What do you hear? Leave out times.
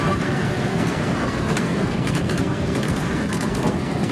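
Miniature steam train under way, heard from a passenger car behind a Flying Scotsman 4472 replica locomotive: a steady rumble of the small wheels on the track with scattered clicks.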